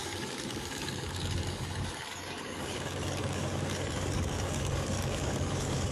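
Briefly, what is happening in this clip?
Sonalika tractor's diesel engine running steadily under load, driving a trencher that digs a pipeline trench.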